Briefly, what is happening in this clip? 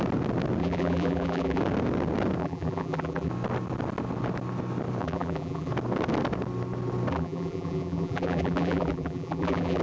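Motorboat engine running steadily at speed, with wind buffeting the microphone and water rushing past the hull.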